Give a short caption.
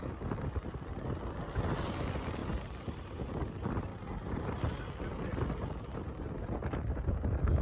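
Wind buffeting the microphone on a moving vehicle, over the low rumble of engine and road noise.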